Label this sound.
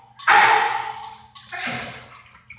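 dog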